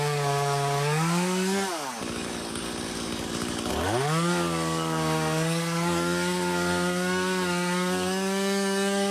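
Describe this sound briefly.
Stihl two-stroke chainsaw cutting through a dry driftwood log, held at full throttle in three long bursts. Between the bursts the engine falls back.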